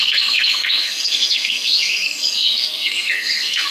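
Several songbirds singing at once: a dense dawn chorus of quick, high chirps and short trills overlapping throughout.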